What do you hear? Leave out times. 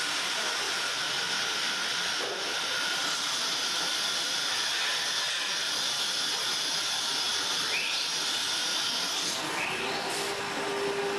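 ATC CNC router working, first with a steady hiss.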